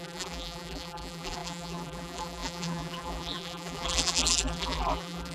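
European goldfinches at a seed feeder: faint chirps and twitters, with a brief louder burst of rapid, scratchy notes about three and a half seconds in.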